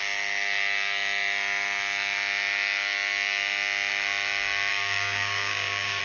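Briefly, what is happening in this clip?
Small electric tool buzzing steadily while a turquoise stone is set into its bezel.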